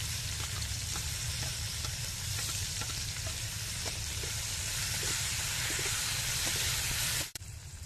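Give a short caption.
Chopped onions sizzling loudly in hot mustard oil in a metal kadai, stirred with a flat spatula that scrapes faintly against the pan.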